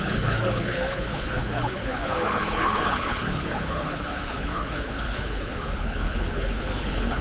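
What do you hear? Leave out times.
Busy street ambience: indistinct chatter of passers-by mixed with road traffic.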